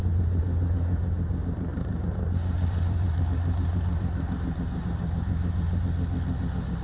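Police helicopter's turbine engines and rotor running steadily: a loud, even low drone that holds one pitch. A little past two seconds in, the higher hiss changes abruptly, as at a cut between shots.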